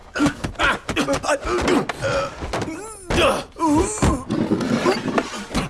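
Kung fu film fight sounds: a rapid string of punch and block impacts landing several times a second, mixed with the fighters' grunts and strained groans.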